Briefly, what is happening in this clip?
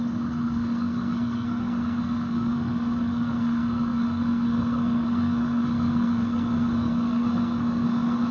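Six-row rice combine harvester running as it cuts standing rice.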